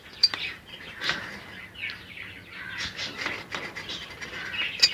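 Budgerigars chirping and chattering: many short, rapid chirps with a few sharp clicks among them.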